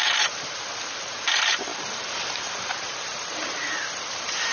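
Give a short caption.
Steady high-pitched drone of insects in the background.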